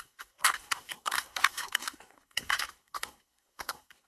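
3x3 Rubik's cube being turned by hand, its plastic layers clicking and rattling in quick irregular runs, with short pauses between moves.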